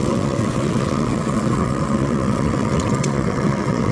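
Steady low roar of the stove's burner flame under a pot of simmering curry, with a few quick metal clicks of the spoon against the aluminium pot about two and a half seconds in.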